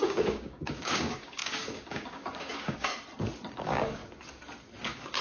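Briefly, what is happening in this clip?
Cardboard box being opened by hand: irregular clicks, taps and scratches of fingers on the cardboard and tape as the flaps are worked open.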